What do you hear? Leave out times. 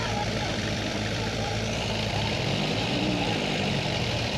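Diesel tractor engines working hard under heavy pulling load in a tug-of-war, running steadily.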